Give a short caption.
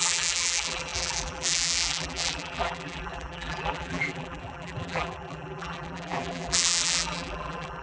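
Electric train standing at a station.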